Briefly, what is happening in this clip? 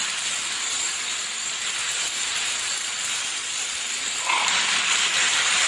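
Chains of dominoes toppling on a hardwood floor: a continuous rapid clatter of small clicks.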